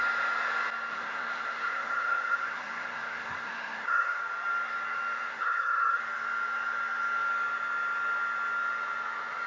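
AEG HT 5684 2200 W hair dryer running on its second heat setting: a steady rush of air with a steady high whine over it.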